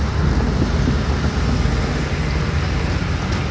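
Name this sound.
vehicle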